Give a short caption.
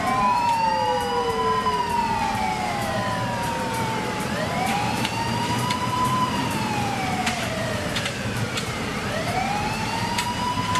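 Motorcade sirens wailing.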